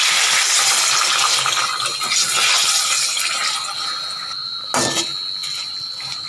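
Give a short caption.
Pappadam pieces sizzling in hot oil in an aluminium kadai.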